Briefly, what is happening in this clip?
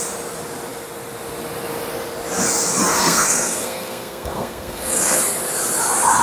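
Pressure washer spraying a car to rinse off soap foam.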